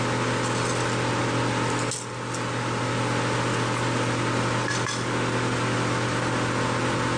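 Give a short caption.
Steady drone of a shop fan.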